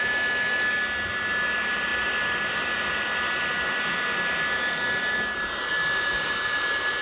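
Heat gun running steadily, blowing hot air through a flexible corrugated metal extension tube onto a heat-shrink hose clamp: an even rush of air with a thin steady whine.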